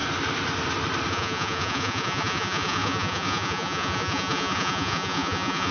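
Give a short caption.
Band sawmill running steadily while acacia logs are ripped lengthwise into slabs on its table, a constant mechanical drone with a high steady whine.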